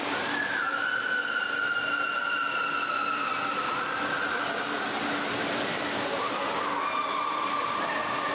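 Steady rushing of water from water-park slides and a splash pool, echoing in a large indoor hall. Over it come two long, high-pitched cries, each held for a few seconds, typical of riders screaming on the way down a slide.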